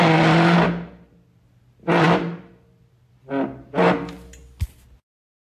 moving a chair out
Taking out a chair aggressively
chair, move, OWI, screeching, sit, sitting